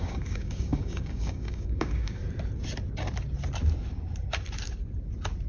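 Paper banknotes and cash envelopes being handled: scattered soft rustles and small ticks, with a steady low rumble of wind underneath.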